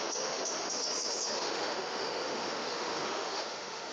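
Dawn insect chorus trilling steadily, with a quick run of short high bird chirps in the first second and a half.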